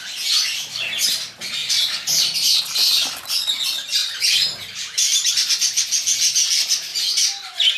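Masked lovebirds calling: harsh, high-pitched squawks and chirps, with a fast run of rapidly repeated calls from about five seconds in.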